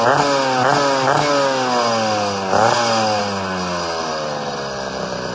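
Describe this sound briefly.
Two-stroke Vespa scooter engine with a 144 cc Quattrini kit, standing still and still a bit cold, blipped sharply about a dozen times.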